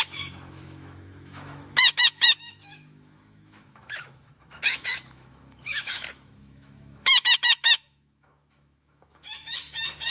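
Green parrot giving loud, harsh squawking calls in about six quick bursts of two to four calls each. The sound cuts off shortly before the end.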